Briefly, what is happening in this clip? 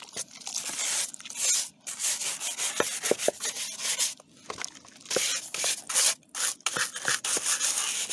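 A plastic cabin air filter housing being scrubbed with a wet scrubber and soapy water: a rasping rub in quick runs of strokes with short pauses.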